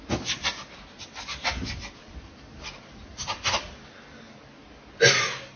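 A man's breath and mouth noises close to the microphone: several short sharp puffs, then one loud harsh cough into his fist near the end.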